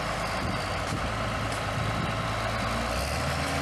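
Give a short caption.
1996 Komatsu WA180 wheel loader's Cummins 5.9L six-cylinder turbo diesel running steadily with a deep hum.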